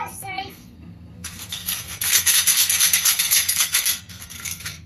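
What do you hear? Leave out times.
A young child's play vocalizations.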